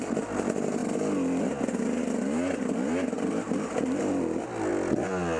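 KTM enduro dirt bike engine revving up and down repeatedly, its pitch rising and falling, with quicker blips of throttle near the end as the bike works through deep mud.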